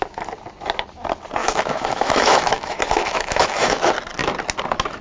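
Cardboard backing being torn and a clear plastic blister crinkling as a die-cast toy car's blister-card package is ripped open: dense, irregular crackling and tearing, busiest in the middle.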